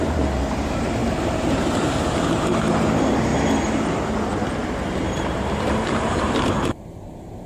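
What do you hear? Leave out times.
JR KiHa 48 diesel railcars running along the track.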